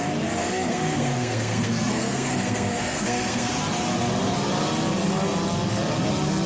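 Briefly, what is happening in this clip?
Many demolition-derby car engines running hard on a figure-8 dirt track, overlapping without a break. Their pitches keep rising and falling as the cars accelerate and lift off.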